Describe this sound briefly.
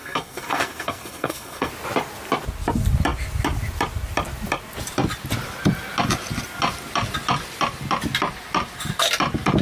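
Knife cutting a cake in a glass baking dish, its blade clicking and scraping against the glass in quick, uneven strokes.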